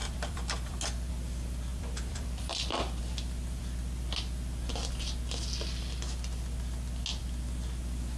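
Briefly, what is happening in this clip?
Scattered light clicks and taps of a small screwdriver and screws against the plastic casing of a PS3 Blu-ray drive as its top cover screws are taken out.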